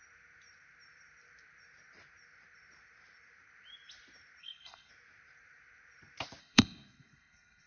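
A PSE Carbon Stealth bow being shot about six seconds in: a sharp click, then a louder thump with a short low ring.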